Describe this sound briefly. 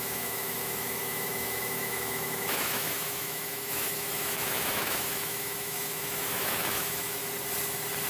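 Compressed-air paint spray gun hissing steadily as paint is sprayed, over a steady machine hum.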